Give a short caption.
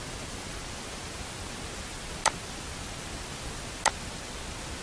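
Five sharp single clicks of a computer mouse button at irregular intervals, over near silence.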